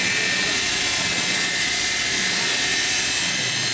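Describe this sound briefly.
Double-spindle multi-blade ripsaw with 355 mm circular blades ripping a timber lengthwise as the roller feed carries it through: a steady high-pitched whine and hiss of the blades in the wood.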